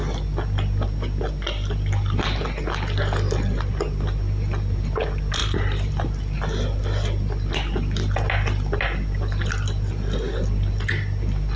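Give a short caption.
Close-up chewing and biting of mutton curry, with wet mouth smacks and many short sharp clicks as meat is pulled off the bone. A steady low hum sits underneath.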